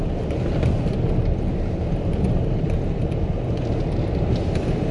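Steady low rumble inside a car cabin as it rolls slowly over cobblestone paving: engine and tyre noise with faint scattered ticks.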